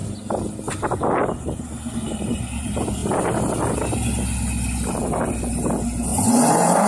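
Supercharged C5 Corvette V8, running with a Borla S-Type exhaust and no catalytic converters, idles for several seconds. About six and a half seconds in it revs hard, its pitch climbing steeply and getting louder as the car pulls away.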